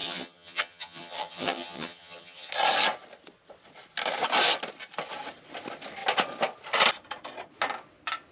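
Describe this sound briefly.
Titanium Pomoly T1 fast-fold wood stove being unfolded and assembled by hand: irregular scraping, rubbing and clicking of its thin metal panels.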